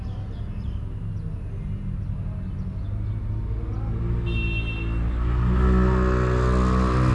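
Road traffic: a vehicle's engine rumbling and growing louder as it approaches, loudest in the second half. A short high beep sounds just before the middle.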